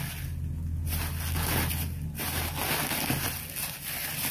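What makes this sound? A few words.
bubble wrap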